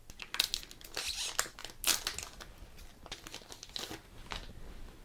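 A trading-card booster pack wrapper being torn open and crinkled by hand, in irregular quiet crackles.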